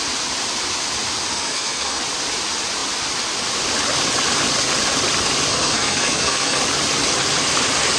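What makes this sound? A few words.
stream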